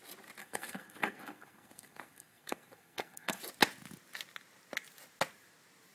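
Scattered light clicks and scuffs of a small child's shoes stepping on stone paving and gravel, loudest about three and a half seconds in.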